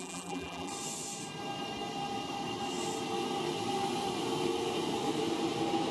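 Kintetsu red-and-white electric commuter train running along the station platform, getting louder, with a motor whine rising slightly in pitch in the second half.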